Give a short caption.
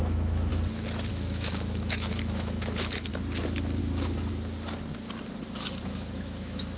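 Side-by-side utility vehicle's engine running with a loud, steady low drone, heard from inside the cab.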